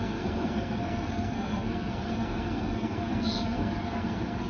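WAG-9 electric locomotives humming steadily with a faint held tone, the sound of their cooling blowers running. A short hiss of air comes about three seconds in.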